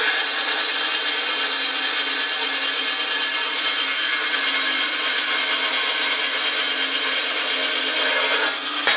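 Portable metal-cutting band saw running and cutting through a painted steel channel: a steady motor whine with the hiss of the blade in the steel. It breaks off with a sharp click near the end.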